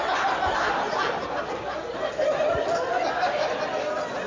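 Audience laughing and chuckling, the laughter slowly dying down.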